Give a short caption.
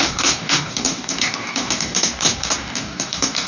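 A wire whisk mixing whipped cream and condensed milk by hand in a stainless steel bowl.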